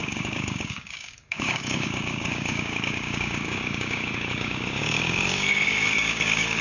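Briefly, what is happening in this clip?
A used Japanese G2KM brush cutter's 23cc two-stroke engine running.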